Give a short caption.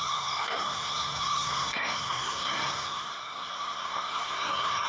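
Steam hissing out of a steam-curing vessel for rubber hoses as it is vented and opened.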